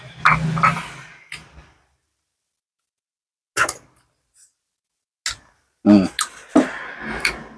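Eating sounds at the table: a metal spoon clicking against a glass bowl and chewing, in short separate clicks and bursts with a silent gap in the middle. A brief hum from the eater about six seconds in.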